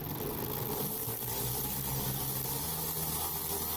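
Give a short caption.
Cordless drill running continuously, spinning a bolt in its chuck to wind electrical tape off a big roll.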